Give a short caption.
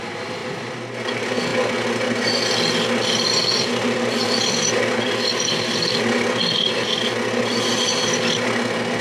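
Wood lathe motor running steadily while a turning tool cuts into the spinning walnut blank, hollowing out the mortar.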